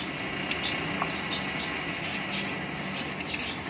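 A small kitchen knife scraping and cutting the skin off a raw potato by hand: short, faint scratchy strokes several times a second, over a steady background hum.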